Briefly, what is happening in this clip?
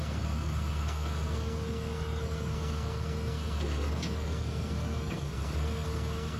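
XCMG XE215C crawler excavator's diesel engine running steadily under light load, with a faint whine that comes and goes and a few sharp metallic knocks.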